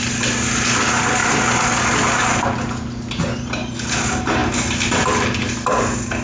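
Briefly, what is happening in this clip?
Small metallic clicks and clinks of hands and tools working on a mountain bike's handlebar and front end.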